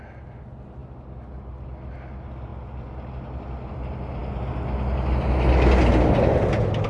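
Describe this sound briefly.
Two road vehicles passing one after the other on an asphalt highway.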